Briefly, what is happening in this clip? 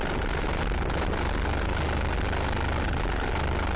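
Modified 160 cc scooter engine with an open exhaust held at about 9,000 rpm at wide-open throttle, running steadily at top speed, with heavy wind rush on the microphone.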